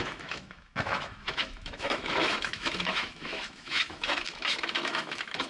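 Stones and rubble clattering and scraping as they are handled, with many quick, irregular knocks.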